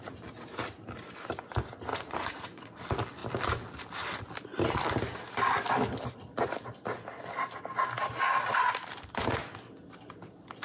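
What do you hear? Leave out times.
Paper and card rustling and scraping as a hand-bound journal is handled, with the rasp of needle and thread drawn through the pages.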